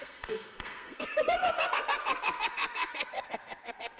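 Three hand claps in the first second, then laughter from about a second in: a quick, even run of short ha-ha pulses that starts loud and slowly fades.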